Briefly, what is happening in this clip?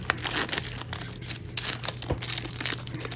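Sports-card pack wrapper crinkling and tearing as it is worked open by hand, an irregular run of crackles and rustles.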